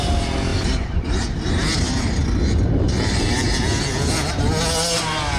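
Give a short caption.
Dirt bike engine revving up and down as the rider works the throttle, its pitch rising and falling several times.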